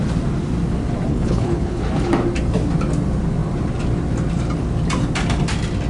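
Steady low rumble of a car ferry's engines under way, with scattered clinks and knocks from a serving ladle and tongs on stainless-steel chafing dishes. The clinks come thickest about four and a half seconds in.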